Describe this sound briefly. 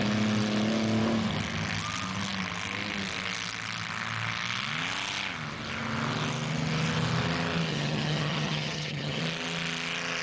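Several stock pickups, SUVs and vans racing on a dirt track, their engines revving up and down together over a steady wash of engine noise.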